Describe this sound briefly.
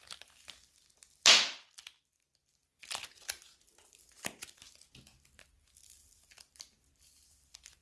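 Fingers pressing and pulling apart fluffy cloud slime, making crunchy crackling and tearing sounds. Single crackles come first.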